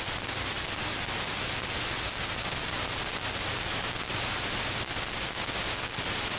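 Steady hiss with scattered faint clicks and crackle: the surface noise of an old film soundtrack during a pause in the narration.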